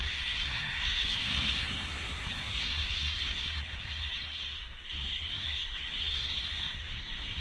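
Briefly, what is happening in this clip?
Wind rushing over the camera microphone in flight under a speedflying wing: a steady low buffeting rumble under a hiss, with brief dips now and then.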